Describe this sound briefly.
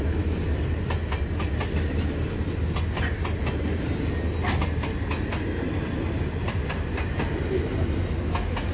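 Grain hopper wagons of a freight train rolling past close by: a steady rumble with the clickety-clack of wheels striking rail joints.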